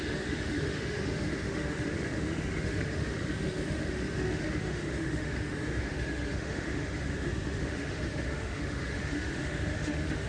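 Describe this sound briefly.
Diesel engine of a single-drum soil compaction roller running steadily at a distance, over a constant low rumble.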